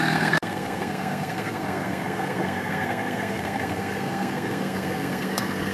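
Small boat's outboard motor running steadily under a haze of water and wind noise, with a sudden cut-out and change in the sound about half a second in.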